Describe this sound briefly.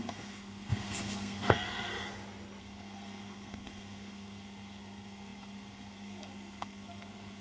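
Steady low electrical hum.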